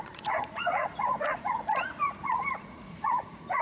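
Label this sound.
dog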